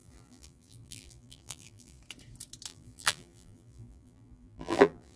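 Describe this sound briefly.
Protective plastic film being peeled off a wristwatch, with faint crinkles and small clicks scattered through.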